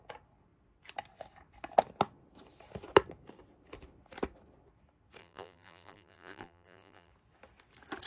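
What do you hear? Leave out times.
Hard plastic toy wagon parts being handled and pressed together: irregular clusters of clicks, taps and scrapes, with short pauses between them.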